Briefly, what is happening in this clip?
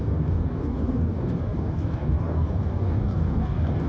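Steady road traffic: cars passing on a city avenue, a continuous rumble of engines and tyres.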